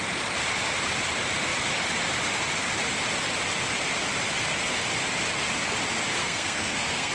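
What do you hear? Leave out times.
Whitewater rapids rushing over boulders close by: a loud, steady rush of water with no let-up.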